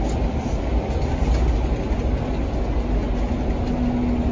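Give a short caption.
Scania Fencer bus's DC07 engine, a Cummins-based 6.7-litre six, with its ZF Ecolife automatic gearbox, running under way as heard from inside the passenger saloon: a steady low rumble with road noise.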